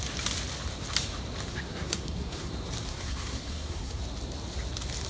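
Dry leaf litter crackling and rustling underfoot in irregular crunches, the sharpest about half a second in, as a beagle and the person filming move through the woods.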